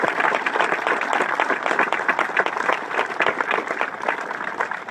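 Seated crowd applauding, a dense patter of many hands clapping that thins out near the end.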